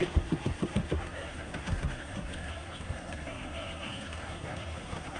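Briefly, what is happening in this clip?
Guinea pig chewing fresh grass.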